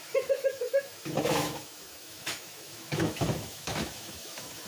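Dishes being washed by hand at a kitchen sink: a quick run of short squeaky pulses, a brief rush of water about a second in, then several clinks and knocks of dishes and utensils.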